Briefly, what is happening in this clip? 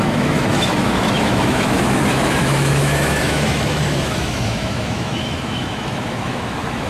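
A van passes on a cobbled street, its sound swelling and fading.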